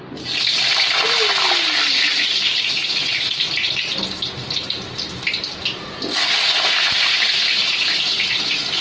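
Potato pieces dropped into hot oil in a kadai, hissing loudly as they start to fry. The sizzle starts under half a second in, eases to crackling around the middle, and surges again as more pieces go into the oil.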